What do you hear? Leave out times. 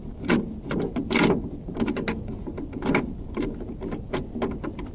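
Irregular small clicks, taps and knocks of hand work with tools on a printer's metal and plastic parts.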